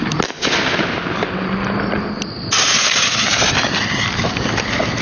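Consumer firework artillery shell firing: a sharp bang about half a second in, then steady crackling. Near the three-second mark a sudden loud rush of dense crackle and hiss starts, and it keeps going more softly to the end.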